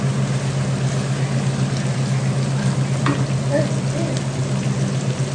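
Browned onions sizzling in hot oil in a nonstick frying pan while a wooden spatula stirs them, with one sharp tap of the spatula on the pan about two and a half seconds in. A steady low hum runs underneath.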